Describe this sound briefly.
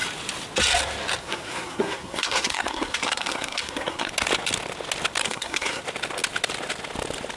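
Steel shovel scraping and digging into gravelly soil, with irregular scrapes, knocks and dirt being thrown while a trench is backfilled.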